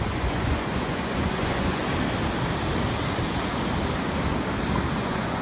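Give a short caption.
Wind rushing and buffeting the microphone on a moving land yacht, with the hiss of surf breaking along the beach.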